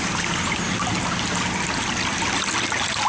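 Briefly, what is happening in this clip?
Shallow woodland river flowing over riffles: a soft, steady rush and trickle of running water.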